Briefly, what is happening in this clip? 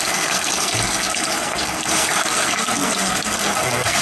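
Chicken meatballs deep-frying in a pot of hot oil: a steady crackling sizzle that steps up louder several times as more balls are dropped into the oil.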